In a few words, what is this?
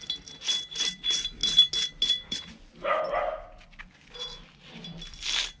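wire brush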